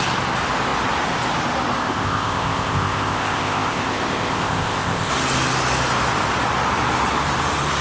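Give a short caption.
Steady traffic on a multi-lane road, with cars passing one after another.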